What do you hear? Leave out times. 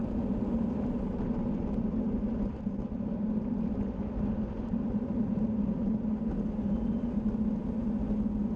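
Steady wind rush and road noise from a racing bicycle at speed, buffeting the rider's own camera microphone, with a constant low hum.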